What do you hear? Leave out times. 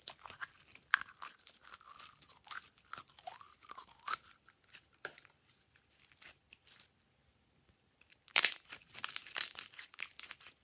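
Glossy slime squeezed out of a mesh-netted balloon and kneaded by hand: sticky crackling and popping clicks that come in bursts, with quieter stretches between.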